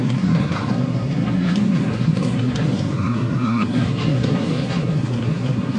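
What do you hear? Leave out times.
Case excavator's diesel engine and hydraulics running steadily under load, heard from inside the cab. The bucket is digging through dirt and rocks.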